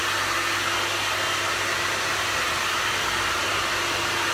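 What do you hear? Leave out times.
A hair dryer blowing steadily, a continuous airy rush over a low motor hum, growing a little louder late on.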